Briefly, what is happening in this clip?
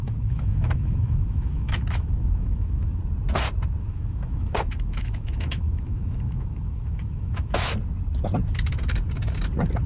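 Scattered light clicks and taps of small screws, nuts and the metal tube frame of a DJI Agras T40 battery cooler being handled as screws are fitted by hand.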